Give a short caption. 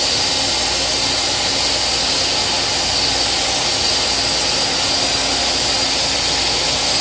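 Vacuum cleaner with a brush nozzle running steadily, sucking dust and lint out of the open top of a sewing machine.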